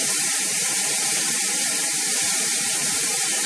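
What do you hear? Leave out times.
GWR Large Prairie 2-6-2T steam tank locomotive standing still, giving off a steady, unbroken hiss of escaping steam.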